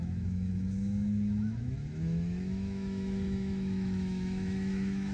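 Car engine revving hard and held at high revs during a tyre-smoking burnout. The revs dip briefly about two seconds in, then climb back and hold steady, with the hiss of spinning tyres over it.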